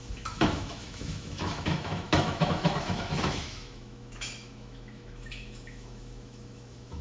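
Kitchen clatter of pans, dishes and metal utensils being handled, with a run of quick knocks and rattles lasting about three seconds, then a few light clicks. A steady low hum runs underneath.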